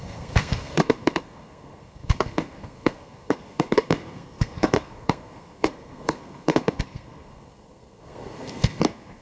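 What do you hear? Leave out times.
Aerial firework shells bursting in a long, irregular string of sharp bangs over a low rumble.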